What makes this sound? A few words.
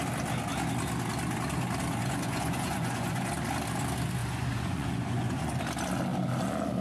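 car engine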